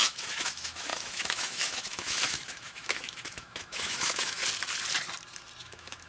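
Padded paper mailer crinkling and rustling in irregular bursts as it is handled and opened by hand, fainter in the last couple of seconds.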